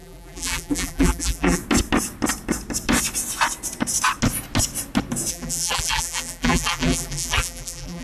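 Chalk writing on a blackboard: a quick, irregular run of taps and short scratches as letters are chalked, starting about half a second in.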